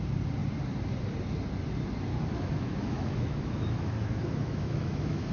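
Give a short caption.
A steady low rumble of background noise with no distinct events.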